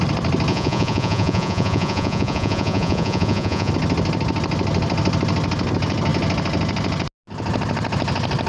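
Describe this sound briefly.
Small fishing boat's engine running steadily under way with a fast, even pulse, mixed with water rushing along the hull.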